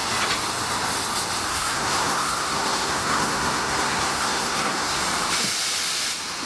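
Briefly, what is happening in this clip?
Saddle tank steam locomotive 'Slough Estates No 3' hissing steam loudly and steadily as it draws slowly alongside.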